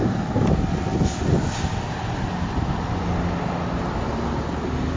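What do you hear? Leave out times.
A 1995 KME pumper fire engine passing on a call.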